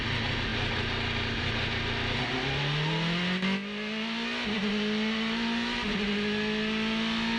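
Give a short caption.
Onboard engine of a Ligier LMP2 prototype race car.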